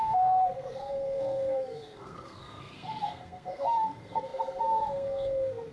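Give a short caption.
Caged Bangkok-line zebra dove (perkutut) singing in full voice: repeated phrases of quick staccato coos.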